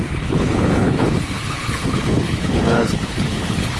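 Wind buffeting the microphone with a loud, uneven low rumble, and a man's voice breaking in briefly about three seconds in.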